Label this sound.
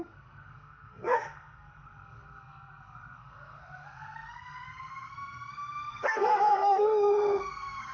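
dog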